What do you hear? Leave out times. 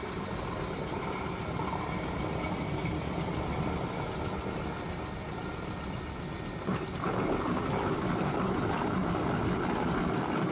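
Homemade chicken plucker's electric motor spinning its base plate.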